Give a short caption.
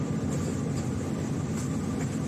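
Komatsu hydraulic excavator's diesel engine and hydraulics running under load, heard loud from inside the cab.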